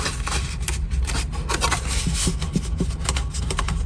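Textured cardstock being handled, a flap tucked in and pressed into place: a run of small clicks, taps and paper rustles.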